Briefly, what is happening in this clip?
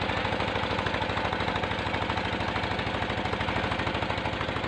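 Small wooden boat's engine running steadily with a fast, even knocking beat while the boat moves across the water.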